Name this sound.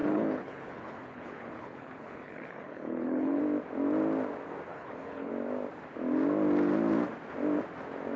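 motorcycle engine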